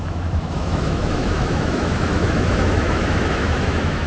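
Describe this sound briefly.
Surf washing onto a beach in a steady wash of noise, with wind buffeting the microphone.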